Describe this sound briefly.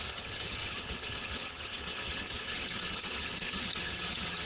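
Light scratching and tapping of a stylus writing on a screen, over a steady faint hiss.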